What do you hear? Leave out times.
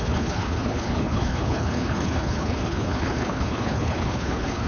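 Steady, unchanging background noise, a constant low hum with hiss, with no distinct knocks or rhythm.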